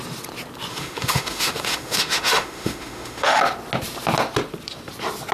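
Cardboard product box being opened and a clear plastic case slid out and handled: a run of scrapes, rustles and sharp clicks, loudest a little past halfway through.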